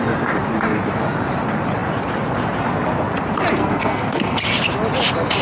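Tennis being played on an outdoor hard court: several sharp racket-on-ball hits and ball bounces in the second half, over background voices.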